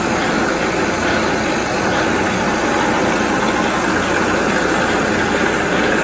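Z-scale SBB Ee 3/3 model locomotive's small electric motor running steadily as it hauls a string of freight wagons along the track, their wheels rolling on the rails.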